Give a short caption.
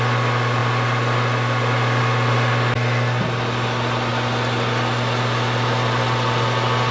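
Metal lathe running steadily while taking turning passes down the outside diameter of a metal bar, a constant motor hum with the hiss of the cut over it.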